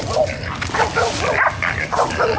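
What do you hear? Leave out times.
A wild hog squealing over and over as hunting dogs catch and hold it.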